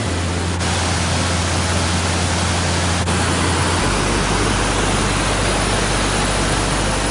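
Waterfall cascading over rock: a steady rush of falling water, shifting slightly in tone about half a second in and again about three seconds in.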